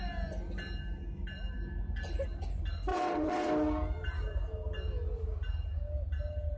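Canadian Pacific Holiday Train passing with a steady low rumble, a bell ringing over and over. About three seconds in, a locomotive horn gives one short blast of about a second, the loudest sound.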